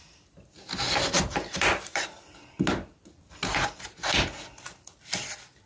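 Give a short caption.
Kitchen knife cutting a peeled potato into chunks on a bamboo cutting board: a string of irregular knocks as the blade goes through and meets the wood, with some slicing and scraping.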